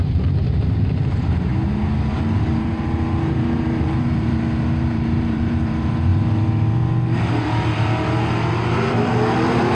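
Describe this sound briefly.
Two drag-racing cars' engines idling and rising in revs at the starting line.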